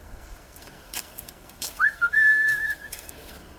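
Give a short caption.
Birds chirping in quick high twitters.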